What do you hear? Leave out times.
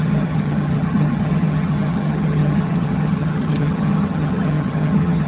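Steady machine hum at an even level.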